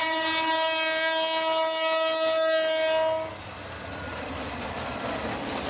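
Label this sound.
train horn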